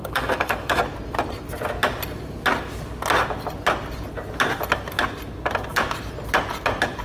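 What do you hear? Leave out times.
Irregular clicking and tapping of a hand tool working on the plastic and metal parts of a Canon imagePROGRAF TM-series plotter as it is taken apart.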